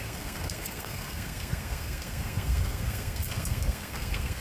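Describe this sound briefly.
Steady rain falling on a rooftop, with scattered individual drops tapping sharply and a continuous low rumble underneath.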